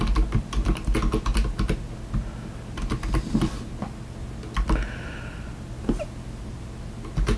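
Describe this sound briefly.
Computer keyboard typing: irregular runs of key clicks with short pauses between them.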